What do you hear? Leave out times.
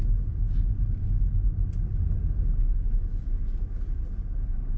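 BMW sedan's engine idling, heard from inside the cabin as the car creeps along at walking pace: a steady low rumble with a few faint scattered clicks.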